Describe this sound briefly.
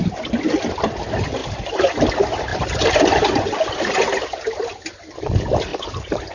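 Irregular water splashing and sloshing.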